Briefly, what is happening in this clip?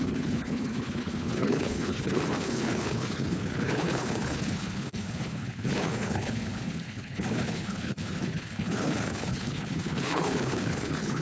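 Triumph Thruxton 1200's parallel-twin engine running through a TEC Raider stainless 2-into-1 exhaust.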